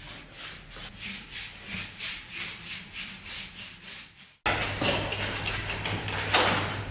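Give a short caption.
Paintbrush dragging wood stain across a bare wooden tabletop: soft rubbing strokes in a quick, even rhythm.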